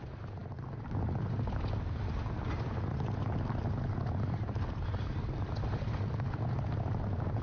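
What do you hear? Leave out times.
Camouflaged Ford Bronco prototype driving over a cobblestone test track.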